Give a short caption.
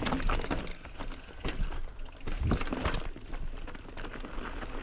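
Mountain bike riding over rough trail: a steady rush of tyre noise with frequent irregular knocks and rattles from the bike.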